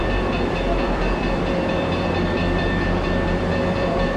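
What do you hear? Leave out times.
Locomotives running at a station platform: a steady mechanical hum with several steady tones underneath.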